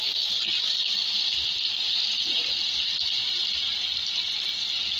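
Chopped vegetable pickle sizzling in hot oil in a pot as it is stirred with a spatula. A steady hiss runs with small crackles, and there is one sharper click about three seconds in.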